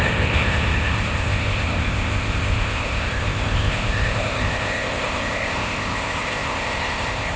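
Hydraulic excavator's diesel engine running steadily with a thin, high whine over it. The low engine drone eases about four and a half seconds in and drops away near the end.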